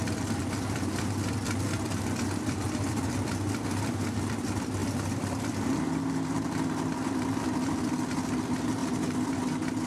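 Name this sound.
drag car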